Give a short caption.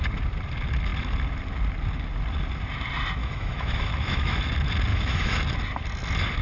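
Wind buffeting the microphone and the steady rolling rumble of a land sailer moving across hard, dry lake-bed clay, with a few light clicks and rattles from the craft.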